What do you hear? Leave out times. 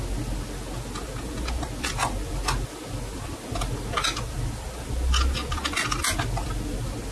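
Scattered faint clicks and light taps of a plastic network cable tester being handled and turned over in the hands.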